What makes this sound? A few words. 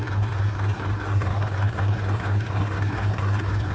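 truck engine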